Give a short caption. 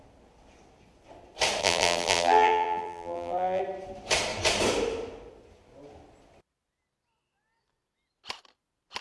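Airsoft M4 electric rifle shooting: a few single shots.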